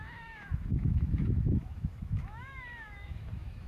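Wheels of a casket's rolling bier squealing as it is pushed along a concrete sidewalk: two drawn-out squeaks that rise and fall in pitch, one near the start and a longer one in the second half, over a low rumble from the wheels.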